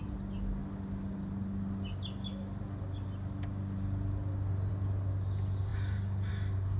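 Outdoor ambience: a steady low mechanical hum, with small birds chirping now and then and two harsher bird calls near the end.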